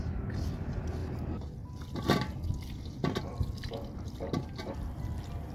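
Water splashing and dripping in a metal basin as broccoli florets are rinsed by hand under water poured from a plastic jug. From about one and a half seconds in come several short sharp splashes.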